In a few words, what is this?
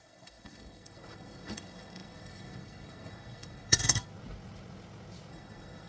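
cooking pot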